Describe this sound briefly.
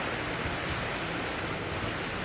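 Heavy rain pouring down onto a street and pavement.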